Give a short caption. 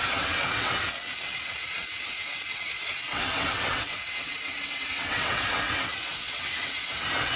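Bench grinder grinding steel: a high screech each time the piece is pressed to the spinning wheel, again and again, over the steady hum of the grinder's motor.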